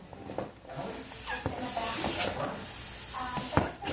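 Soft, steady hiss of breath being blown into an inflatable play ball to refill it after it lost some air.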